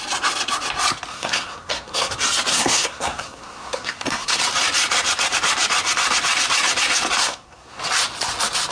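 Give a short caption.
Sandpaper rubbed by hand in quick back-and-forth strokes over a Porsche 996 brake caliper, a steady scratchy rasp broken by a few short pauses, taking the old peeling lacquer and paint off before the caliper is painted.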